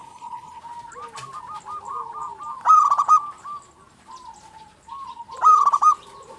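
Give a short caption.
Zebra dove (perkutut) singing.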